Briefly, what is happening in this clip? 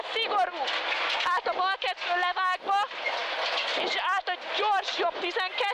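Rally car engine driven hard inside the cabin, its revs rising and falling with gear changes and braking, with frequent sharp cracks and knocks.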